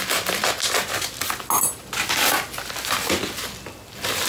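Crinkling and rustling of a packaging bag being pulled open and handled, a run of short, sharp crackles with one louder one about one and a half seconds in.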